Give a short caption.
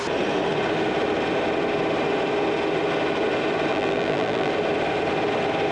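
Tractor engine running steadily, in several spliced clips whose sound changes abruptly at each cut. In one clip a short high beep repeats several times over the engine.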